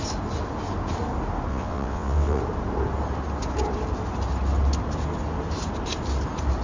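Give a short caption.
Light scraping and crackling of potting mix being firmed into a small plastic pot around a cactus by hand and with a small trowel, over a low steady hum.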